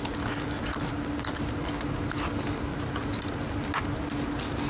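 A few short, sharp clicks and ticks of a small Phillips screwdriver and small camera parts being handled, the clearest about a second in and near four seconds in, over a faint steady hum.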